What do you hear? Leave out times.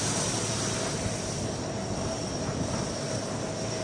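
C-130 Hercules four-engine turboprops taxiing, propellers spinning.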